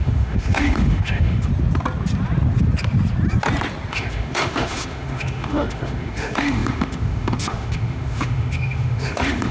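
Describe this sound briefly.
Tennis ball being struck by rackets and bouncing on a hard court during a rally.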